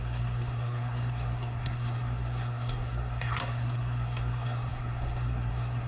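Silicone spatula stirring a wet mixture of shredded chicken, salsa verde and cheese in a bowl: soft squishing and small clicks, with one louder scrape a little past halfway, over a steady low hum.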